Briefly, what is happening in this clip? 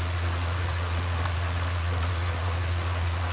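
Small vintage tractor's engine running at a steady pace as the tractor drives along, a constant low hum heard close up from a pole mounted on the tractor's front.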